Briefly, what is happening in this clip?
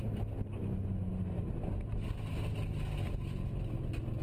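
In-cabin sound of a V8-engined BMW E36 rally car driven hard on a stage: the engine pitch repeatedly climbs as the car accelerates and falls back when it lifts or shifts, over steady road and tyre noise.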